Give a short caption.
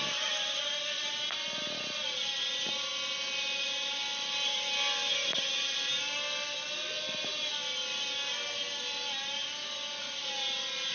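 Blade Nano QX micro quadcopter's four tiny coreless motors and propellers whining as they start up and run steadily in flight, the pitch wavering up and down as it manoeuvres. A few sharp clicks stand out.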